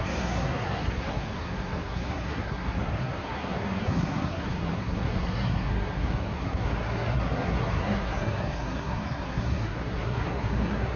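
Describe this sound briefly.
Steady road traffic passing.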